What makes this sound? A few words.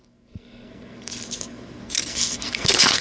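rustling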